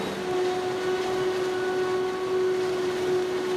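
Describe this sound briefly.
Claas Jaguar 990 forage harvester chopping standing corn under full load.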